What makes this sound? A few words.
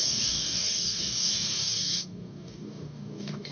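spray can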